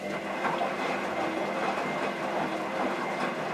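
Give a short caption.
Gorenje WaveActive washing machine drum tumbling a wet load in the C09 service-test step: a steady motor whine as the drum turns.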